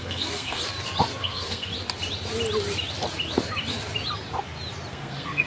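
Birds calling: rapid short high chirps, several a second, over occasional lower clucking calls and a few sharp clicks.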